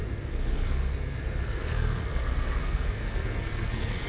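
Steady low rumble inside a car's cabin, its engine running as the car creeps forward in a stop-and-go traffic jam.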